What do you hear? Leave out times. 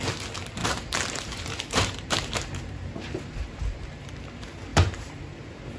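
Plastic-wrapped groceries crinkling and rustling as they are handled and set down on a table, with scattered light knocks of items being placed.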